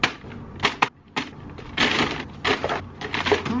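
White paper takeout bag crumpled and rustled by hand: a series of sharp crinkles with a longer rustle about halfway through.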